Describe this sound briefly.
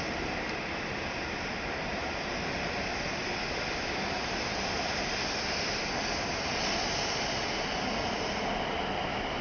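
E7 series Hokuriku Shinkansen train departing and picking up speed past the platform, with a steady rolling and running noise.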